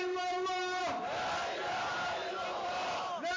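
Protest chanting shouted very loud. The voice holds each long phrase on one high pitch, with short breaks about half a second in and again near the end.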